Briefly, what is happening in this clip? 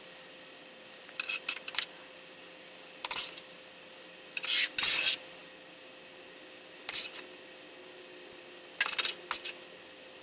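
A metal spoon scraping fig jelly out of a metal saucepan and spreading it on a slice of bread, with crinkling from thin plastic gloves: a handful of short scraping and rustling sounds.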